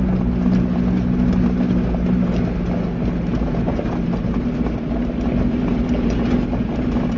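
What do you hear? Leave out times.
A 4x4's engine running with a steady drone at low speed on a gravel track, with stones crunching and clicking under the tyres.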